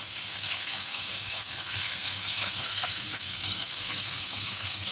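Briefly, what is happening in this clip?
Pork cheek sizzling in a hot frying pan: a steady frying hiss that starts suddenly as the meat goes in.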